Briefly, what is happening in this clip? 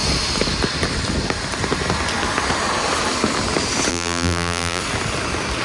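Steady rain falling on wet pavement and street, an even hiss broken by many small sharp drop ticks.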